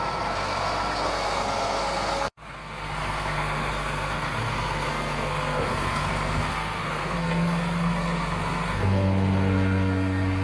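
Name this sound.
truck engine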